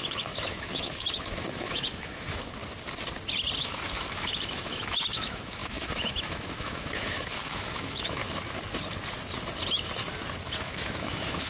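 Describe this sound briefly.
Ducklings peeping in short, high calls that come in scattered bunches, with small clicks as their bills peck and tear at a cabbage leaf.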